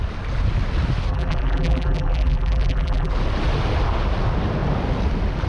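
Wind buffeting the microphone in a steady low rumble, over small waves washing and splashing against the jetty rocks.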